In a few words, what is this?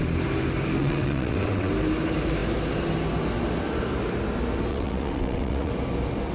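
bus engine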